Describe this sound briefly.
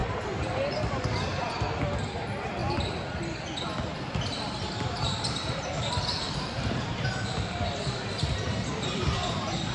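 Basketball game sounds in a gym: a ball bouncing on the hardwood floor while players and spectators talk and call out, echoing in the hall.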